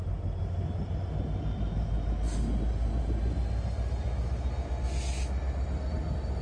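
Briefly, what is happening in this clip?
Freight train passing close by: the wheels of its rail cars rumble and clatter steadily over the track, with faint wheel squeal above.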